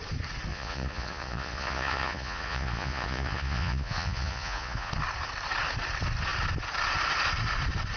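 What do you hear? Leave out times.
Skis sliding and scraping over snow on a downhill run, with wind buffeting the camera's microphone.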